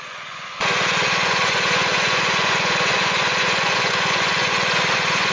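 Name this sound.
engine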